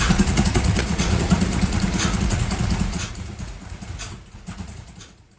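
Laptop keyboard typing, fast key clicks picked up by a sensitive USB microphone, with a low hum underneath. The clicks fade and cut off about five seconds in as an OBS expander's threshold is raised to gate them out.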